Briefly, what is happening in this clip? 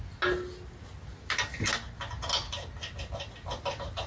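Lug nuts being put onto a car wheel's studs by hand.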